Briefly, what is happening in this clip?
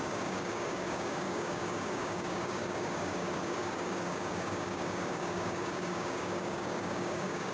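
Cremation retort running: a steady rushing noise from its burners and blowers.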